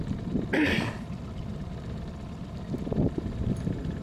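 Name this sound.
cough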